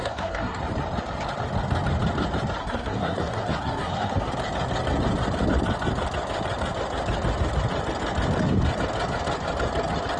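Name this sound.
tractor engine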